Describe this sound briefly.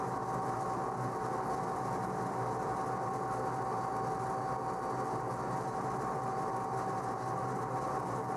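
Wakely 1240 Mobile roller mill running steadily as it crimps maize, driven through a PTO shaft. It makes a loud, constant mechanical drone with a steady high whine over it.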